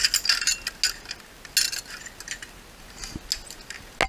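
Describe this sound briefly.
Metal carabiners and zipline trolley hardware clinking and clacking as they are handled and clipped onto the steel cable, with two sharper, louder metal clacks in the later part.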